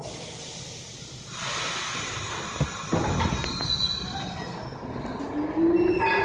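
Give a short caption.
R46 subway train pulling out of a station.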